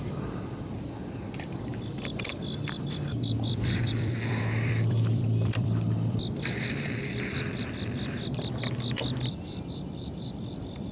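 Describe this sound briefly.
Insects trilling steadily outdoors in a fast, high, pulsed chirp.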